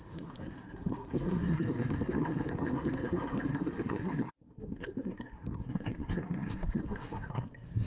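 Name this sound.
underwater bubbles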